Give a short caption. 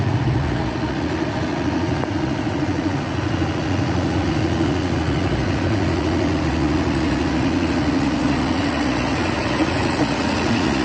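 Diesel engines of heavy cargo trucks running under load as they pull up a steep hill road, steady and loud.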